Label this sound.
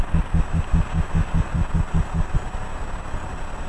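machine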